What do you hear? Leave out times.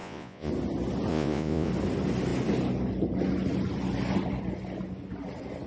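A boat's engine runs steadily with wind buffeting the microphone and the rush of water from the wake.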